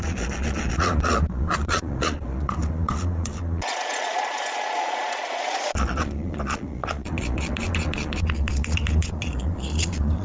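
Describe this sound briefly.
Oil pastel sticks rubbing and scratching across paper in many short, quick strokes, with a palette knife scraping and pressing the pastel into the sheet.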